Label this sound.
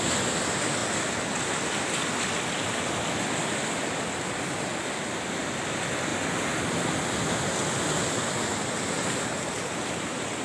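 surf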